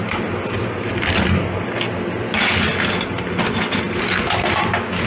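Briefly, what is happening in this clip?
Hard crab shells clicking and clattering against one another and a stainless steel sink as a hand rummages through a pile of blue swimmer crabs.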